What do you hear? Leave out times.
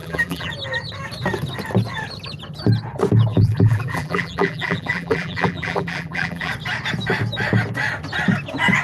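Baby chicks peeping.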